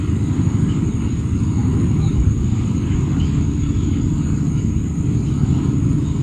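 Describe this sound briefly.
Wind rumbling on the microphone, a steady low buffeting noise, with a thin continuous high-pitched hum and a few faint short chirps over it.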